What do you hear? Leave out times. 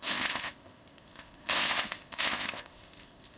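Rolls of 4 mm waterproofing membrane being unrolled over a concrete slab.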